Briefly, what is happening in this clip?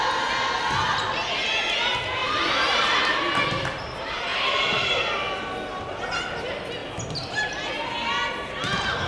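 Volleyball arena ambience during and just after a timeout: crowd chatter and a volleyball thumping on the hardwood court.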